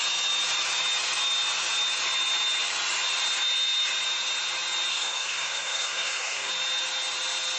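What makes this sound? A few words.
hair dryer brush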